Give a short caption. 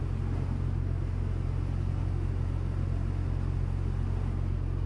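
Shotcrete sprayer running and spraying concrete: a constant low machine drone under a steady hiss of air-blown concrete.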